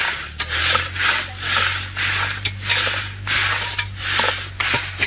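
Dirt and gravel shaken back and forth across the wire mesh screen of a homemade wooden rock-hounding sifter: a rhythmic rattling hiss, about two strokes a second, with small knocks of stones and the wooden frame.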